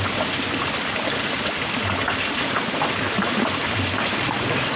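Table-tennis ball clicking off bats and table in a rally: sharp ticks in quick pairs, bounce then hit, coming about every half second from about two seconds in. A steady hiss lies underneath.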